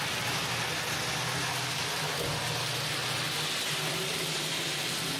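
N-scale model freight train running along the track: a steady rolling hiss with a low hum, a sharp click about two seconds in and a few low bumps near the end.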